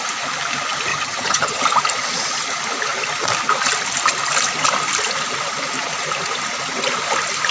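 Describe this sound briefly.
River water flowing and trickling steadily, with scattered small clicks and splashes.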